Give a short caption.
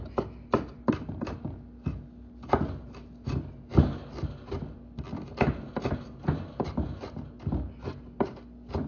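Chef's knife chopping on a wooden cutting board.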